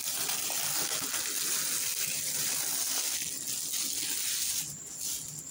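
Plastic cling film crinkling and crackling as it is peeled off a bowl and crumpled in the hand, with a few sharp crackles; it dies away about four and a half seconds in.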